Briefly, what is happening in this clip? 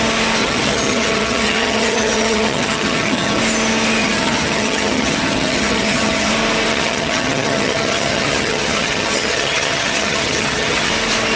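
Cardboard baling machinery running steadily: a continuous machine hum with a few steady tones over a noisy rush, from the baler's motor-driven hydraulic unit and conveyor.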